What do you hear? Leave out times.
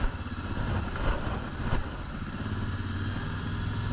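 ATV engine running while riding a bumpy dirt trail, with steady engine noise and rattle from the machine.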